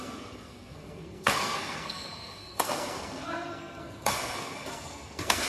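Badminton rackets striking a shuttlecock in a doubles rally: five sharp hits roughly a second and a half apart, each ringing out briefly in the large hall.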